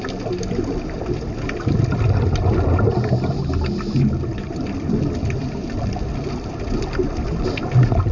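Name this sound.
scuba bubbles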